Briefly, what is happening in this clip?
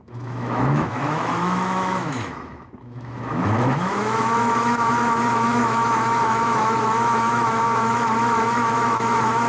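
High-speed countertop blender running a timed program on a thick fruit smoothie with ice.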